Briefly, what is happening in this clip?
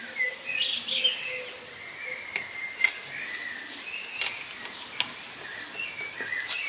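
Birds chirping faintly in the background, over a few sharp light metallic clicks and taps from a machine vise being handled and tightened on a mill table.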